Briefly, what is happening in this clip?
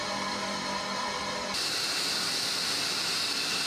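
Flight-line machinery noise.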